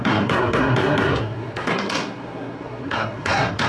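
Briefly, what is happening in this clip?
Small ball-peen hammer tapping a copper-pipe ferrule flat to crimp it onto paracord, the ferrule resting on a wooden block. A quick run of about six taps, a short pause.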